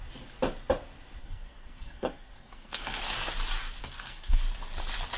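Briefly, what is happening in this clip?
Foil trading-card pack wrapper crinkling as it is handled and the cards are pulled out.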